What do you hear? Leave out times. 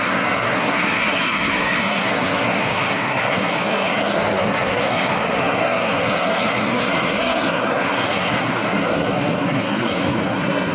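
Jet engines of a taxiing Boeing 737-800, its CFM56-7B turbofans running at taxi power. They make a steady, even rushing hum that holds unchanged throughout.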